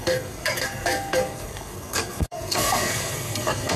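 A metal spatula scrapes and clinks against a pressure cooker as goat tripe is stirred into sizzling oil and masala, with a string of sharp clicks, some briefly ringing. The sound cuts out for an instant about two and a half seconds in, then comes back with louder sizzling and more scraping.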